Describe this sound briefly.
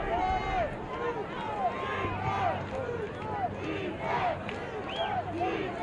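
Crowd and players at a college football game, many voices shouting and calling out over one another.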